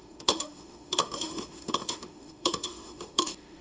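A spoon stirring egg dye (water, food colouring and white vinegar) in a cup, clicking lightly against the cup's side in irregular taps.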